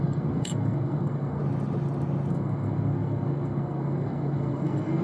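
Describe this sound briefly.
Steady low hum with a dozen or so sharp clicks and clinks scattered through it, from ceramic bowls and plates being handled while momo dumplings are filled and pleated by hand.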